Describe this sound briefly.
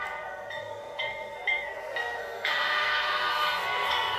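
Model railroad locomotive's sound system playing train horn sounds through its small speaker.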